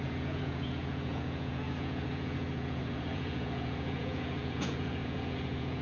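A steady low motor-like hum with one sharp knock about four and a half seconds in.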